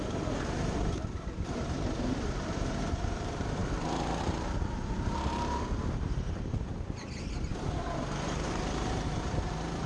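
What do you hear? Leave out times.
Go-kart engine running hard on a lap, its pitch climbing and falling again and again as the driver accelerates and lifts for corners, over a steady rush of noise.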